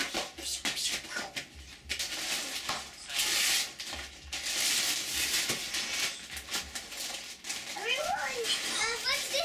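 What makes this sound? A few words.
wrapping paper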